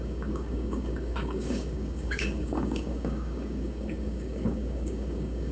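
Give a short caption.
Bengal cat chewing its food from a stainless steel bowl: soft, wet chewing and mouth sounds over a steady low hum, with a few sharp clicks.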